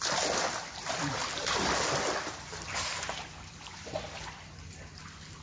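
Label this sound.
water splashing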